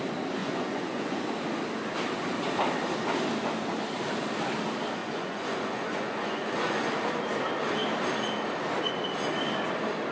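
Budd Company R32 subway train pulling into an underground station and rolling past, its wheels clattering over the rails. In the second half, short high-pitched squeals come from the wheels and brakes as it slows.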